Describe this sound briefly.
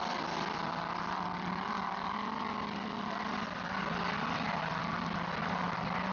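Several autocross racing cars' engines running hard together at high revs, their pitch shifting a little as the cars accelerate and lift.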